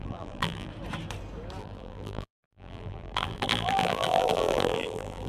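Crowd chatter with a single click, then after a brief break a BMX bike clattering onto concrete steps as the rider bails, several sharp impacts under loud crowd shouts.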